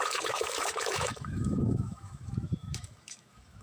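A hand sloshing and splashing through soapy water in a plastic bucket; the splashing stops about a second in, leaving only a few soft low thuds.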